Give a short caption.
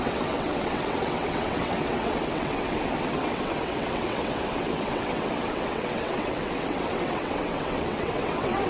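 Shallow river rushing over rocks.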